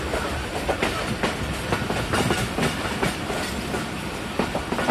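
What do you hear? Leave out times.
A train running along the track, heard from on board.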